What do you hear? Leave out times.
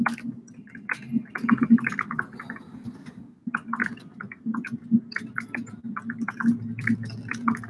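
Irregular clicking and tapping of a computer keyboard being typed on, in quick clusters with short pauses, over a steady low hum.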